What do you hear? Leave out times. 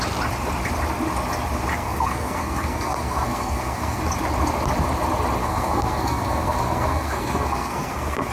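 Aquarium water trickling and bubbling steadily over a low hum.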